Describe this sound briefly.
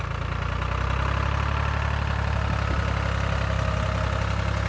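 Ferrari 86RS vineyard tractor's engine running while the tractor is driven slowly, its engine speed dropping and picking up again several times.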